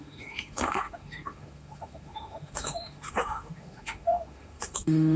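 A few scattered sharp clicks of a computer mouse or keys, the loudest about a second in, as a recording is opened on a computer. Just before the end, a recorded voice starts loudly, chanting Quran recitation in a steady held tone.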